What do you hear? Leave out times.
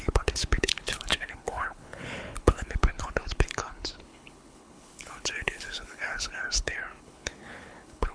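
Close-microphone ASMR whispering with wet, clicking mouth sounds.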